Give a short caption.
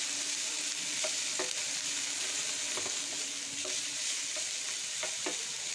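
Soaked soya chunks sizzling loudly in hot oil in a non-stick frying pan, the hiss jumping up as they go in, with a few short taps and scrapes of a spatula as they are stir-fried.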